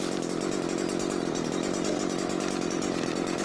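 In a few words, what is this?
chainsaw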